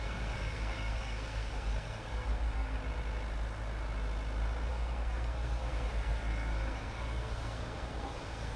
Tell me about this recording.
working excavator in the distance as cars pass by